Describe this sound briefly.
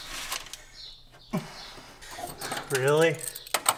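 Scattered clicks, knocks and rattles of hands and tools handling a heater box under a truck's dashboard while it is being fitted to the firewall.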